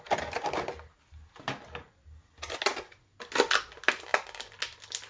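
Small clear plastic accessory bag crinkling as it is handled and opened, in irregular bursts of crackling that come thickest after the halfway point.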